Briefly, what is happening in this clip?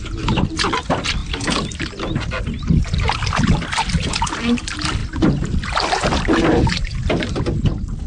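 Handling noise in a small wooden boat as a fishing line is hauled in by hand over the gunwale. Irregular knocks and clatters on the hull sound over a low rumble of wind and water.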